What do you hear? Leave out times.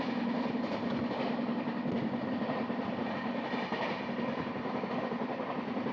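LHB passenger coach running at high speed, heard from an open window: a steady, loud rumble and rush of the wheels on the rails.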